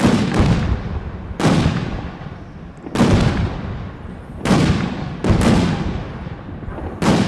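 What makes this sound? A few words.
fireworks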